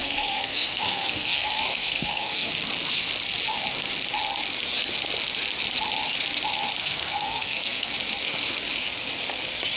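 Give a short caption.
Steady chorus of insects with a constant high whine, small birds chirping over it, and an animal's short low call repeated in runs of several notes, again and again.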